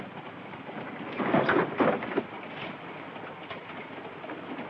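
Train compartment door being unlocked and opened: a quick cluster of rattling clicks and knocks from the lock and handle about one and a half to two and a half seconds in. Under it is the steady running noise of the train.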